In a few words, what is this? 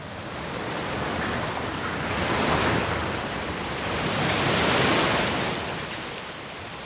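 noise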